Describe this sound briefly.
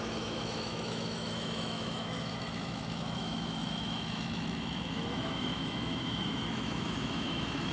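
Diesel road-works machinery running steadily.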